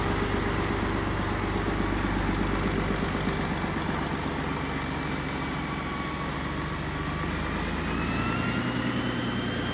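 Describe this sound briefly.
Detroit Diesel DD13 12.8 L inline-six diesel running on a test stand, a steady drone with a high whine that rises and falls slowly in pitch.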